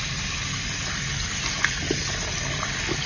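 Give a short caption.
Water from a salon shampoo-bowl shower head running steadily over wet hair into the basin as the hair is rinsed.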